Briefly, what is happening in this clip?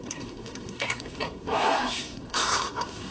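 Kitchen handling sounds.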